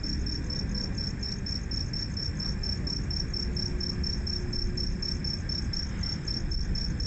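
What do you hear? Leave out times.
A cricket chirping in a fast, even, high-pitched pulse that keeps on without a break.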